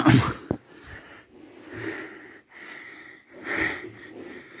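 A sharp sneeze about half a second in, followed by two softer, breathy snorts.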